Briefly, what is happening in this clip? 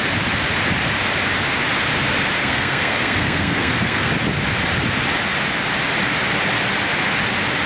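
Steady din of a running chana dal mill plant: electric motors, blowers and grain-handling machines running together as one even roar. It does not change in level.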